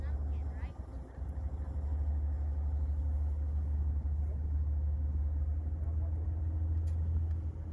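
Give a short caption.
A passenger ferry under way: the steady drone of its engines under heavy wind rumble on the microphone, out on the open deck.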